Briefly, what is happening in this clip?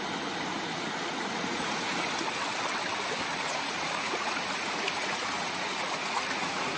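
Small creek running over sandstone ledges into a pool: a steady rush of trickling, splashing water.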